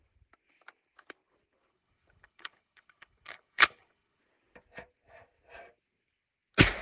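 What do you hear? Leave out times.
Clicks and knocks of a Norinco Type 97 semi-automatic 5.56 rifle being handled.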